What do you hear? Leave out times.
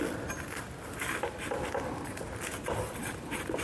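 A spatula scraping and tapping on a dosa griddle as a crisp dosa is folded over. It makes a scatter of short scrapes and clicks.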